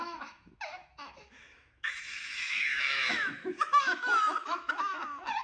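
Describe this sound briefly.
A baby laughing hard in repeated fits while an adult man laughs along.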